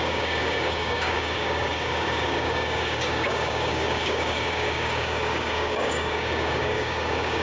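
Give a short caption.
Truck engine running steadily to power the hydraulics of a truck-mounted knuckle-boom crane with a block clamp, a continuous drone with a steady hum. A few short knocks from the crane come through.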